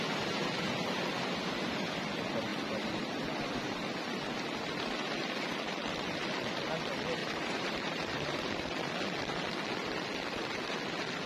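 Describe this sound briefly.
Heavy storm rain falling steadily: an even, unbroken hiss with no pauses.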